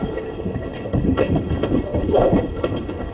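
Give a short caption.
Nine-coach ICF-built electric multiple unit (EMU) local train passing, its wheels clicking over rail joints under a steady rumble. A train horn sounds several times.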